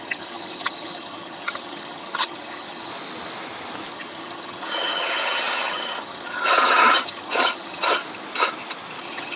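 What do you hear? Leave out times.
A person slurping broth-soaked ramen noodles in two rounds.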